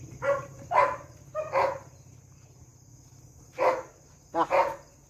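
A dog barking in short, sharp barks, about seven in small clusters, over the steady high chirring of crickets.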